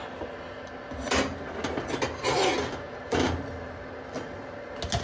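Metal tongs clicking and scraping against a toaster oven's wire rack as toasted bagel halves are lifted out. There are a few sharp clicks, the loudest about one and a half seconds in, with rubbing and scraping between them.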